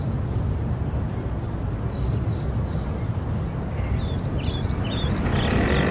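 Street ambience: a steady low rumble of road traffic with birds chirping over it, including a quick run of chirps about three and a half to four and a half seconds in.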